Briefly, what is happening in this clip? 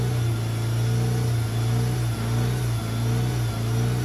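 Wood-Mizer LT40HD portable sawmill's gas engine running steadily with a throbbing drone.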